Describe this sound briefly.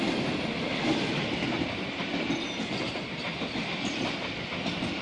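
A train horn sounds a short blast.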